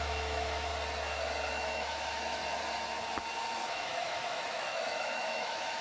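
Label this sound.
hair dryer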